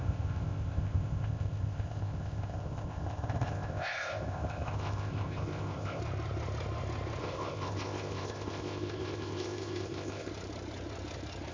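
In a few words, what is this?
diesel locomotive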